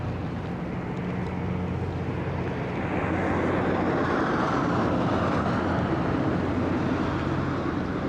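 A vehicle passing: a rushing noise swells about three seconds in, peaks near the middle and fades away, over a steady low machinery hum.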